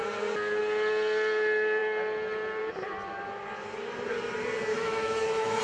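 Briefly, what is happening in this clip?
Supersport racing motorcycles running at high revs, a steady, high engine note.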